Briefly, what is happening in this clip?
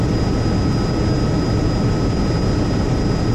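Helicopter in steady flight: a loud, constant rotor and engine rumble with a steady high-pitched whine over it.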